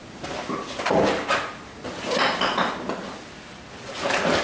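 Snack items being handled and packed into a nylon backpack: a sharp knock about a second in, a few more knocks and light clinks a little later, then rustling of bags and fabric near the end.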